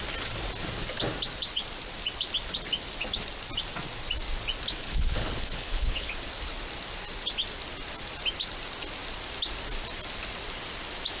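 Small songbirds giving short, high, thin chirps, scattered irregularly throughout, with a couple of low bumps about five seconds in.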